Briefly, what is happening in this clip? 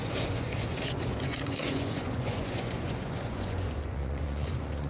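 A steady low mechanical hum runs throughout, with plastic sheeting rustling and crinkling as a potted plant is handled in a dumpster.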